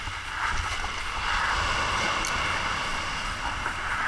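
Wind buffeting the microphone in an uneven low rumble, over a steady hiss of surf on the beach.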